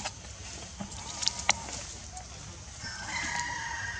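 A rooster crowing: one drawn-out call that starts about three seconds in, steps up in pitch and holds. A few light ticks and rustles come before it, the sharpest about one and a half seconds in.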